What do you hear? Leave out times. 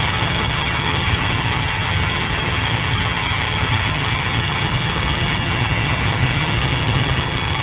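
Propel HD Video drone's electric motors and propellers running in flight, heard close up through its onboard camera's microphone: a steady buzzing whine with a low hum underneath and high tones that waver slightly in pitch.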